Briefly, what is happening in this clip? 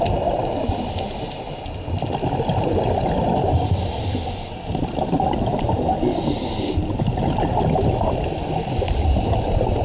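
Muffled underwater sound of scuba divers breathing through their regulators.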